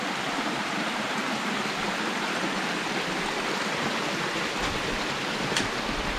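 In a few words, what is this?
stream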